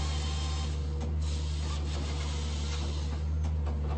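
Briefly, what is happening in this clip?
Skid steer's diesel engine running steadily under load, driving the hydraulics of a Halverson HWP 120 firewood processor while a log is pushed through the splitting wedge.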